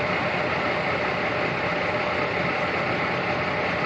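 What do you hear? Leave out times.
Steady rumble of traffic as a procession of police patrol cars rolls through an intersection.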